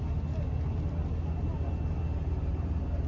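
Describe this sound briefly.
Construction machinery engines running steadily under workers' voices.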